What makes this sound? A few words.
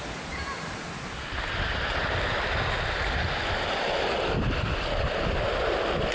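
stream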